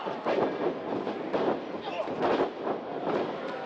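Thuds of a dropkick landing and a wrestler going down hard on the wrestling ring mat, over the noise of a crowd in the arena.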